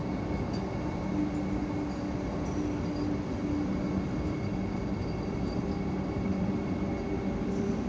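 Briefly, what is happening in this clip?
Vande Bharat Express electric multiple-unit train rolling slowly alongside a station platform: a steady running noise with a low hum and a thin, higher whine.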